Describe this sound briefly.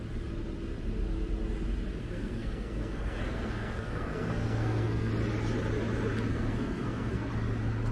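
Street traffic.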